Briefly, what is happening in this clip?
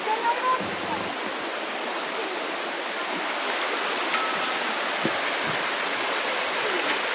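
The Pełcznica, a small river, rushing steadily over its bed: an even, unbroken rush of flowing water.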